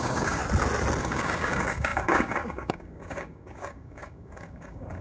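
Skateboard wheels rolling on rough asphalt, then a loud sharp clack about two seconds in as the board hits the ground, with a smaller knock just after; the board ends up upside down, a missed ollie. Lighter, evenly spaced ticks follow.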